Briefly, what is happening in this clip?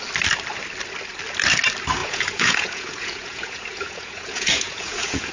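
A small stream trickling, with an uneven run of short sharp clicks and splashes over it.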